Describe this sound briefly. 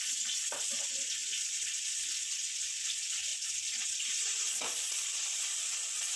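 Chopped onion sizzling in hot oil in a metal kadai with mustard seeds and curry leaves, a steady hiss with scattered small crackles.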